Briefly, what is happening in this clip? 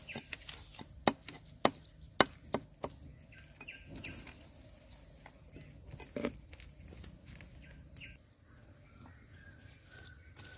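Knife chopping on a cutting board.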